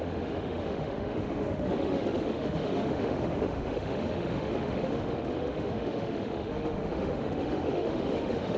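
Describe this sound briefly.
Riding noise of a Honda CBF600 motorcycle under way: wind rushing over the microphone mixed with the engine.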